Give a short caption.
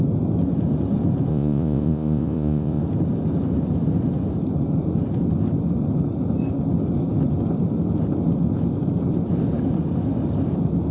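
Airbus A380 cabin noise heard from inside the passenger cabin: a loud, steady, low rumble of the jet's engines and rolling as it moves along the ground at the airport.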